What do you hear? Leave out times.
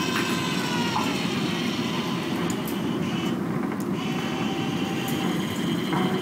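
SCORBOT-ER4u robot arm's DC servo motors whining as the arm moves.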